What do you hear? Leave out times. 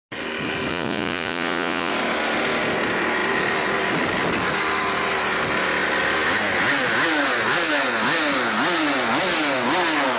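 Small two-stroke petrol engine of a 1/5-scale RC touring car running loud, revved up and down again and again.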